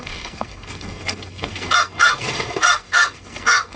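A bird cawing: about six loud, harsh calls in quick succession over the second half.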